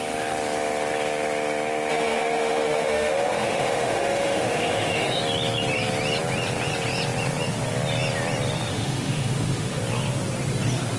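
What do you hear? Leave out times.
Small outboard motor on a rowboat running out on the lake.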